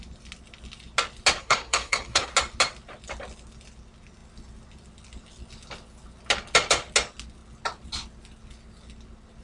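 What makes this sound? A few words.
spoon and pan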